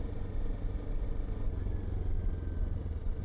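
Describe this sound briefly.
Motorcycle engine running steadily under way, its pitch following the throttle.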